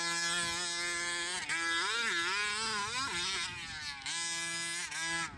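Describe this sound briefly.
A 1/5-scale HPI Baja RC buggy's small two-stroke petrol engine running hard, its pitch rising and falling with the throttle and holding steady for stretches at high revs.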